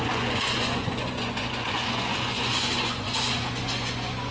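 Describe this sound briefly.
Excavator engine running steadily while it tears down a brick building, with repeated crashes and clatter of falling brick and rubble.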